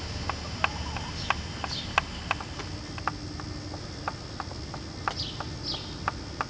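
Irregular sharp clicking from the camcorder's own mechanism, a few clicks a second, over a low background hum. A few short, high, falling chirps come in now and then.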